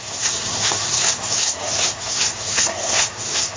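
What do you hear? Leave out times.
Pepper mill being twisted by hand, grinding black pepper.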